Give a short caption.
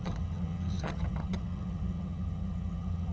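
Steady electrical mains hum throughout.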